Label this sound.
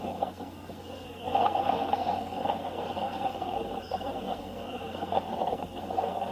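steam train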